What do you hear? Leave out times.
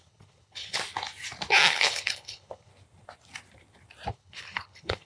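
Pages of a paperback book being leafed through.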